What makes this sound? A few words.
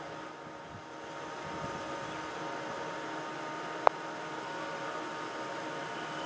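background hum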